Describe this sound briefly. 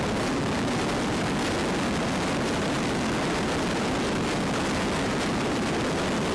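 Loud, steady rush of wind and road noise over a motorcycle's engine droning at highway cruising speed, heard from the moving bike.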